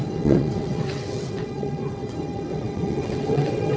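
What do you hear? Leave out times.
Kintetsu 1026 series electric train running, its Hitachi GTO-VVVF inverter and traction motors whining under power over the rumble of the wheels on the rails.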